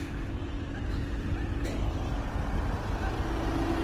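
Motor vehicle engine running with a steady low rumble, and a single short click about two seconds in.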